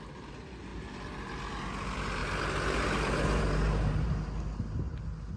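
A motor vehicle passes close by: engine and road noise swells to a peak about three seconds in, then fades.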